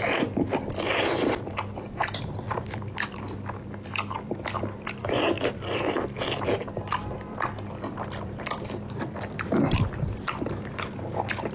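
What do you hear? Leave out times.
Several people eating chicken and rice by hand close to the microphone: biting into chicken pieces and chewing. There are frequent small clicks.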